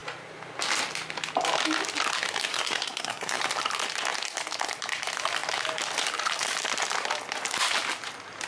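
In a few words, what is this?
plastic wrapper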